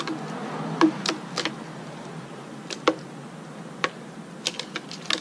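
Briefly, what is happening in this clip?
Sparrows pecking at grain and hopping on concrete and on a plastic-bottle trap.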